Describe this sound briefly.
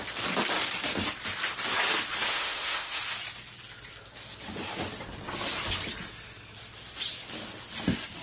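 Packaging being handled.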